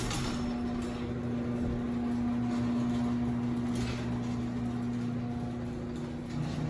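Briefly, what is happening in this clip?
Electric garage door opener running as the overhead door rises: a steady motor hum that starts abruptly.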